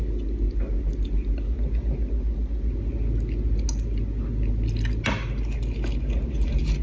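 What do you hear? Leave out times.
Close-up mouth sounds of a person eating soft steamed fish and rice noodles.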